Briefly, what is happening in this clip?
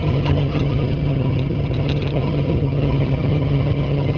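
Sport motorcycle engine running at low revs as the bike rolls slowly, heard from a mount behind the windscreen, the revs sinking toward idle.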